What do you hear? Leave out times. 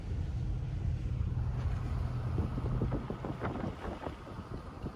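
Steady low rumble of a car's engine and tyres on a wet road, heard inside the cabin.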